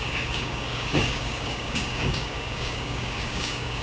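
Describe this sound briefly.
Steady low hum of a large hall's ventilation, with scattered light knocks and clicks from handling and movement.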